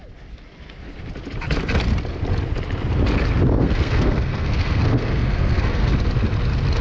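Wind noise on the microphone and mountain bike tyres rolling over loose dirt and rocks. It builds up about one and a half seconds in as the bike gathers speed downhill, then stays loud as a steady rumble with occasional knocks from bumps.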